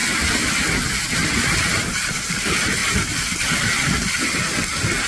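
Bacon frying in a pan on a propane camp stove: a steady sizzle, with a brief tick right at the start.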